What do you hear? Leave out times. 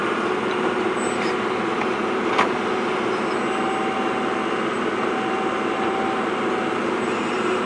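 Scale RC hydraulic excavator, a Caterpillar 374F model, working: a steady mechanical whine of its pump and drive.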